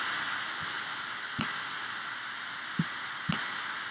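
Laptop cooling fan running with a steady hiss, broken by two sharp clicks, one about one and a half seconds in and one near the end, and a fainter tap between them.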